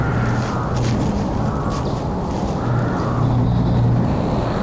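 Crows cawing, a few harsh caws a couple of seconds apart, over a low steady hum.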